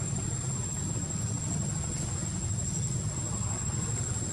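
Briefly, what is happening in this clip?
A steady, high-pitched insect drone over a low rumble.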